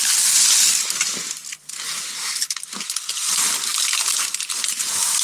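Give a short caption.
Thin plastic bag rustling and crinkling as a hand rummages in it, in several long bursts with short breaks.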